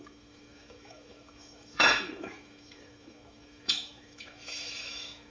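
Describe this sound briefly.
Ceramic bowl clinking against the plate under it as food is picked out of it by hand: three sharp clinks.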